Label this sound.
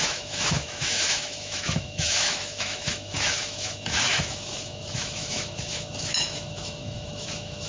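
hand kneading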